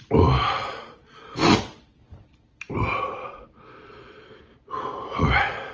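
A man breathing hard through his mouth: about four loud, gasping breaths and exhales with short pauses between, his mouth burning from an extremely hot pepper-extract hot sauce.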